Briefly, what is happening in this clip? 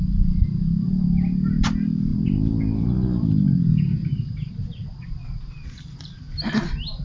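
A long-handled digging tool chopping and scraping into damp clay soil, giving repeated dull thuds and occasional sharp knocks, while small birds chirp.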